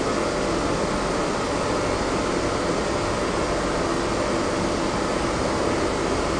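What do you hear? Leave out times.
Loud steady rushing noise of a machine blowing air.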